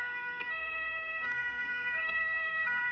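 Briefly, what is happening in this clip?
German two-tone emergency siren (Martinshorn) on a Mercedes-Benz Malteser emergency van, its two notes alternating steadily and growing louder as the van approaches.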